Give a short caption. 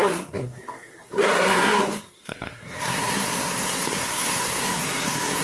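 STN8000A automatic pocket-setting sewing machine running steadily as its lockstitch head sews a pocket onto a fabric panel.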